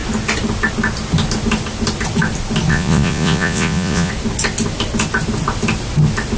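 Light, irregular metal clicks and scrapes, several a second, from a small flathead screwdriver working at the terminal screws of a well pressure switch.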